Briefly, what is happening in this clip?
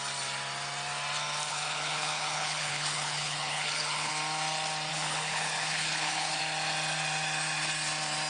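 Two-stroke petrol brush cutter running at high revs while cutting weeds.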